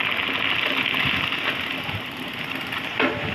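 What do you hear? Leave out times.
Wind rushing over the microphone with tyre and ride noise as a mountain bike rolls along a road.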